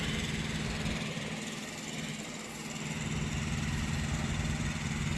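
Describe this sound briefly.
Engine running steadily at a low, even pitch.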